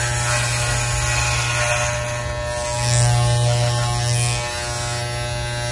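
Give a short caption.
Corded electric hair clippers with a number 4 guard buzzing steadily as they are run over the head.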